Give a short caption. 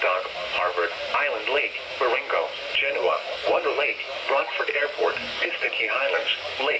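NOAA Weather Radio's automated voice reading a severe thunderstorm warning's list of impacted towns, heard through a weather radio's speaker with a narrow, tinny sound.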